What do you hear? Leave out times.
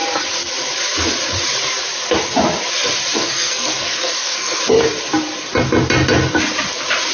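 Onion-tomato masala sizzling in a nonstick pan while a wooden spatula stirs and scrapes it around, with a few sharper scrapes and knocks of the spatula against the pan.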